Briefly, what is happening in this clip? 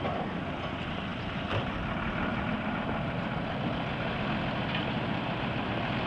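Vehicle engine running at low speed, a steady low rumble, with a few short clicks.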